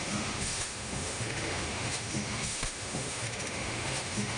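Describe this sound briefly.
Six-cavity fully electric PET blow moulding machine running in production.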